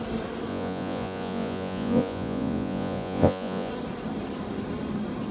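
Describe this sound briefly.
Honeybees buzzing at a top-bar hive entrance: a steady hum of many bees.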